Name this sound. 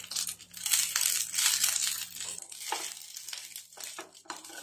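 frying rice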